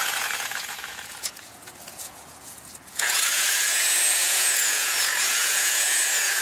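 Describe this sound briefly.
Reciprocating saw (Sawzall) cutting steel fence cable, its motor running with a high steady whine.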